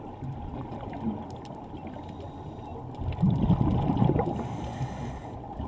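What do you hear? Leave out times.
A scuba diver breathing underwater through a regulator.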